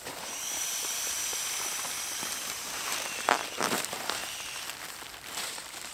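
Crinkly inflatable sleeping pad being unrolled and handled: a steady crinkling rustle, with two louder crackles about three seconds in.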